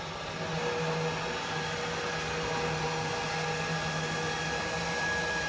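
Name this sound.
motorcycle loader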